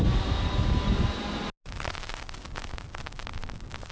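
Wind buffeting the camera microphone, a low rumbling rush. About two seconds in it cuts off abruptly to a quieter stretch of faint scattered clicks and crackles.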